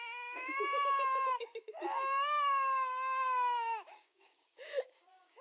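A baby crying: two long wails of a second and a half or more each, the second falling slowly in pitch, then a few short sobbing cries near the end.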